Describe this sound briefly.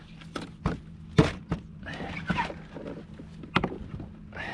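Irregular knocks and thumps on a plastic kayak deck as a freshly landed cobia and gear are handled and laid flat, with a few short rustles between them.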